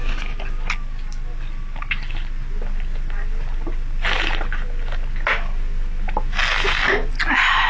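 Small plastic water bottle being opened, drunk from and recapped: light clicks of the cap, swallowing, and the thin plastic crackling, with the sharpest cracks and loudest crackling in the second half.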